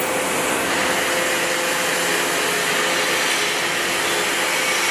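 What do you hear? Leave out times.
Hydraulic static pile driver's power unit running under load as its crane boom slews, a steady mechanical hum with a whine on top.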